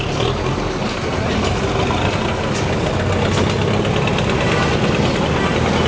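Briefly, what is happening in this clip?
Truck and motorcycle engines running in a slow line of traffic on a dirt road, a steady low rumble.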